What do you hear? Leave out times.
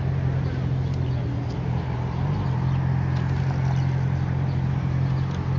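Steady city street traffic noise, cars going by on a multi-lane road, under a loud, even low rumble.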